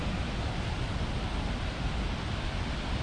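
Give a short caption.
Skógafoss waterfall, water plunging about 60 m into its pool, heard as a steady, even rushing noise with a deep rumble underneath.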